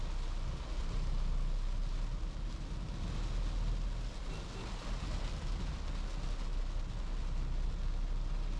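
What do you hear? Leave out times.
2013 Toyota Fortuner's 3.0 L D4D four-cylinder turbodiesel running on the move, a steady low rumble mixed with the hiss of rain and tyres on the wet road.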